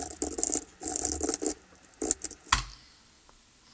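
Typing on a computer keyboard: quick runs of keystrokes for the first second and a half or so, then a few single key presses, the loudest shortly before the end.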